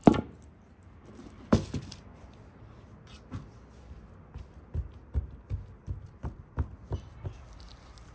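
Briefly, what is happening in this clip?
Wooden spoon scraping and knocking against a metal pot and a wooden bowl while scooping thick cooked jam.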